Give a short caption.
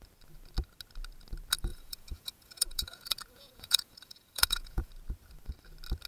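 Irregular sharp clicks, knocks and rattles from the fishing rig and its camera housing moving underwater, with a faint steady high hum underneath.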